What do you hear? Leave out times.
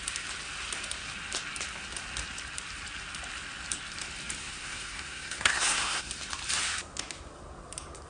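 Wood fire crackling and popping with scattered sharp snaps.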